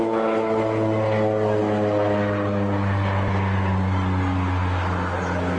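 OV-10B Bronco's twin turboprop engines and propellers running loud and steady in flight, the pitch sliding slowly downward.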